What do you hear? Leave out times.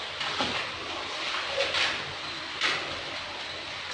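A small hand tool scraping and scooping soil in a shallow tray.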